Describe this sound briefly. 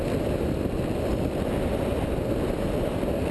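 Steady roar of wind rushing over a helmet-mounted camera's microphone, mixed with the hum of a street luge's wheels rolling on asphalt at speed.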